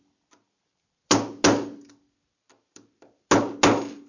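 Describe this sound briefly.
Rubber mallet striking the handle of a Phillips screwdriver whose tip is set on a metal screen frame, staking the metal over the drilled holes so the corner keys stay in place.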